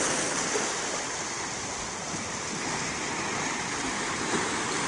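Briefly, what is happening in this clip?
Small sea waves washing in over shoreline rocks and draining back, the surf swelling and fading several times.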